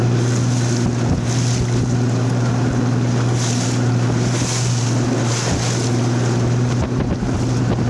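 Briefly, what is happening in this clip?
Bass boat running under power on open water: a steady engine hum with wind buffeting the microphone and water rushing past the hull.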